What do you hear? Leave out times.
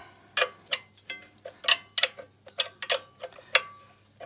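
13 mm combination wrench clinking against the chain-adjuster nuts and bolts on an ATV's rear axle housing.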